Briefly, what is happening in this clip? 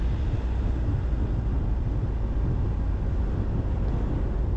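Car driving slowly on a paved road: a steady low rumble of engine and tyre noise, with slight swells now and then.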